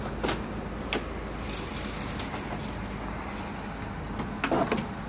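Handling sounds of a wooden kennel's hinged, felt-covered roof being lifted open: a few short wooden knocks and clicks, a couple early on and a small cluster near the end, over a steady low hum.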